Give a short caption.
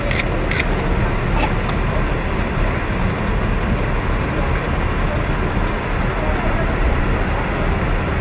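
Steady low rumble of a motor vehicle.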